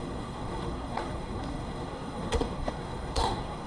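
Computer keyboard keystrokes: a few separate key presses spread unevenly rather than steady typing, the loudest pair of clicks about three and a half seconds in.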